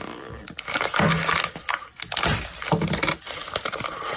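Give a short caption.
Plastic fishing-lure packaging crinkling and tearing as it is opened by hand, with sharp snaps and clicks.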